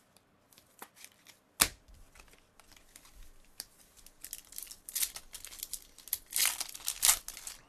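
Foil wrapper of a trading-card pack being torn open and crinkled, in crackling bursts that are loudest near the end. A single sharp tap comes about one and a half seconds in.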